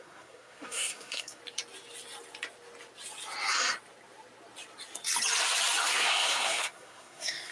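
Sketchbook paper being handled: a few light clicks and taps, a short rustle about three and a half seconds in, then a longer paper rustle lasting about a second and a half as the sketchbook page is turned.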